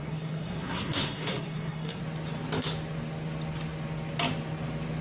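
Steel truck frames and hold-down clamps knocking against a perforated steel welding fixture table as they are handled: four sharp metal clanks, the loudest about a second in, over a steady low hum.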